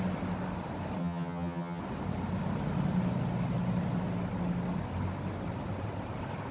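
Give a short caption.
Distant road traffic: a steady wash of noise.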